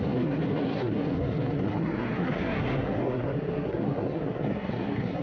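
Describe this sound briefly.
Motorcycle in motion on an open road: a steady rush of wind on the microphone blended with engine and tyre noise.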